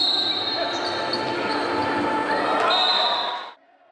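Live sound of an indoor futsal match in a sports hall: the ball and players' shoes on the hall floor amid echoing voices, with a thin steady high-pitched tone over it. It cuts off suddenly just before the end.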